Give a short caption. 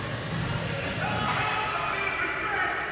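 Ice rink arena ambience during a stoppage in play: steady background noise of a large hall with faint, indistinct voices.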